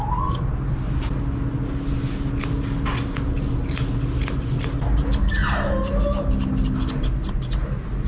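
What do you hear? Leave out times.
Steel grooming shears snipping dog hair close to the face, a quick run of sharp separate snips.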